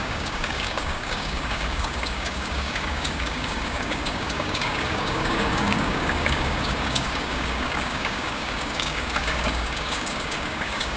Rain during the night ambiance.